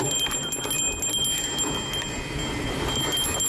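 Mountain bike descending a rough dirt trail. A high ringing tone from the bike comes and goes, over tyre noise and quick rattling clicks from the bumps.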